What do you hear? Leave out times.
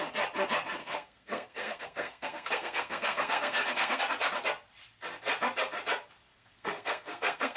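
Hand saw cutting through a wooden board at an angle.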